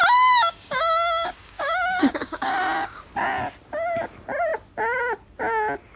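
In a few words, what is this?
puppy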